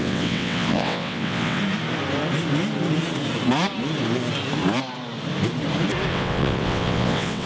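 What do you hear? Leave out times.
Several two-stroke motocross bikes revving hard and accelerating, their engine pitch rising and falling over and over as the throttle opens and closes, with more than one bike heard at a time.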